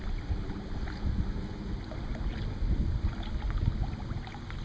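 Low, uneven wind rumble on the microphone, with a few faint short ticks.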